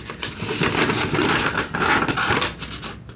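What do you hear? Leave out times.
A sheet of white paper rustling and crinkling as it is handled and folded by hand, with small crisp crackles.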